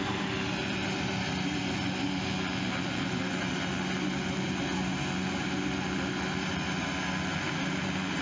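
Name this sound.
motocross bikes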